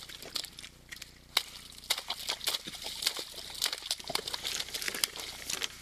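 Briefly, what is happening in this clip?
Red deer splashing and trampling in a muddy wallow: mud and water sloshing, with many small splashes and squelches.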